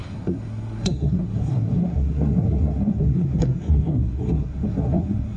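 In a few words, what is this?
MIG welder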